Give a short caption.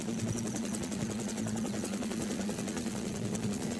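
UH-60 Black Hawk helicopter running steadily: a fast, even rotor chop over a constant engine hum.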